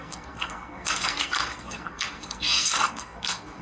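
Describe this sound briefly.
Crispy breaded fried chicken being bitten and chewed: a run of irregular sharp crunches of the coating, with quieter chewing between.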